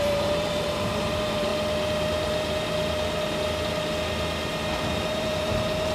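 Dumpster-grinder truck's machinery running steadily as the boom lifts the toothed grinding drum out of a roll-off dumpster: an even hum with one constant whining tone through it.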